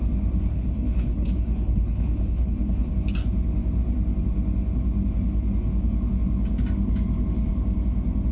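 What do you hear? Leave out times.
MTR Airport Express electric train at speed, heard from inside the carriage: a steady low rumble with a steady hum over it and faint scattered ticks.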